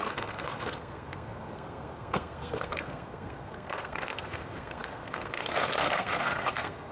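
Crinkling and rustling of a plastic bag being handled, in irregular bursts, loudest about five and a half seconds in. A single sharp click comes about two seconds in.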